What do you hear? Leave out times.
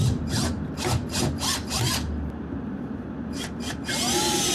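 Cordless drill with a 3/16 bit drilling out the rivets that hold a tonneau cover to its spring reel.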